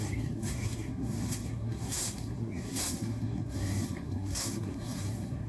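Broom bristles sweeping a patio: a run of short swishes about once a second, a few of them louder. A steady low hum runs underneath.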